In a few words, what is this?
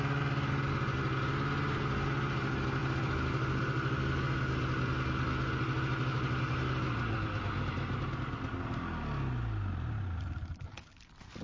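snowmobile engine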